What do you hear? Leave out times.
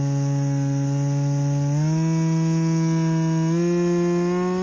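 Brushless RC plane motor (RS2205 2300kv) and propeller whining steadily. Its pitch steps with the throttle.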